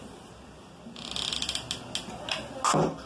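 Handling noises of a painted tin can and a thick cotton cord being pressed onto it with hot glue. A short scratchy rasp comes about halfway through, then a few light clicks and one sharper knock near the end.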